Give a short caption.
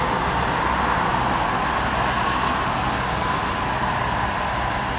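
A steady engine hum with a faint constant whine above it, holding level throughout.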